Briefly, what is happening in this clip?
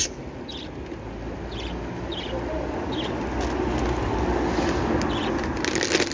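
Budgerigars chirping in short, scattered calls, with bursts of wing flapping as birds fly about the aviary.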